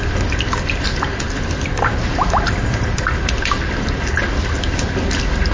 Muzej norosti, Museum des Wahnsinns, courtyard, Trate, Slovenia - rain, temporary fontain, train
Zgornja Velka, Slovenia, 20 June 2015